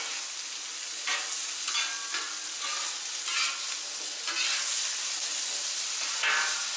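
Diced russet potatoes sizzling in oil on a hot flat-top griddle, with repeated short scrapes of a metal spatula as they are pushed and gathered into a pile.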